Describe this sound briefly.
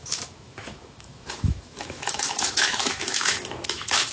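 A foil Panini Prizm Basketball retail pack crinkling and tearing as it is ripped open by hand.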